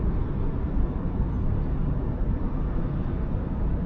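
Steel mill industrial noise recorded high under the roof of a converter hall, in the secondary metallurgy area: a deep, steady din of plant machinery with no distinct knocks or events.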